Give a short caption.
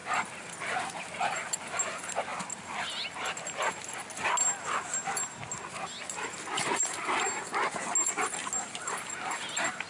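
Two Irish Wolfhounds, a puppy and an adult, play-wrestling, with bursts of dog vocal noises.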